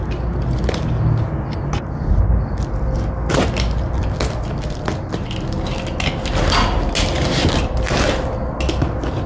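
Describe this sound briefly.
A parcel being opened by hand.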